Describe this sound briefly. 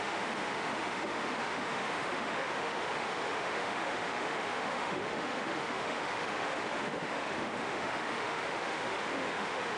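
Large river waterfall in heavy flow: a steady, unbroken rush of falling water.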